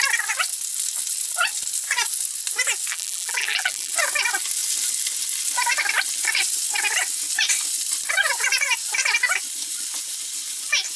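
Pork ribs and sliced onion sizzling in a frying pan, with a wooden spatula scraping and stirring through them in irregular strokes about once or twice a second.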